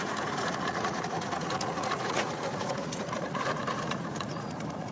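Tacon 46 brushless electric motor and propeller of a 42-inch Pitts 40 model biplane whirring steadily at low throttle while the plane taxis, with a few sharp clicks around the middle.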